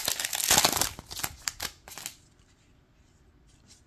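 Foil trading-card pack crinkling as a stack of cards is slid out of it, a dense rustle with quick clicks for about the first two seconds; then it goes quiet apart from a few faint ticks.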